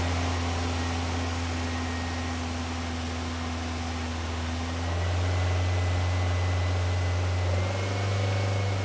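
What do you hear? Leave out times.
Freshly built 1914cc VW air-cooled flat-four on dual Weber 44 IDF carburettors, running on an engine stand.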